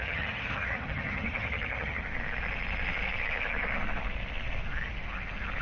Frogs and geese in a swamp
Listen to frogs and geese in the middle of the night in a swamp during my holiday in Limburg (Netherlands). Recorded with the Zoom H5 recorder + Audio-Technica BP4025 Microfoon in a RØDE Blimp Windshield and Shock Mount System.
ambiance, ambience, bird, birds, BP4025, field-recording, forest, frogs, geese, insects, marsh, marshes, nature, pond, spring, swamp, toads, wetlands, wildlife